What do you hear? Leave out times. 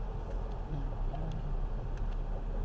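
Steady low rumble of a car on the move, with a few faint clicks.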